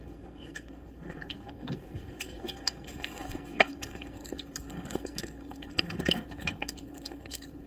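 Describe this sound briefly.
Raw cucumber being bitten and chewed with a wet crunch, mixed with sharp clicks and clinks of utensils against stainless steel food trays.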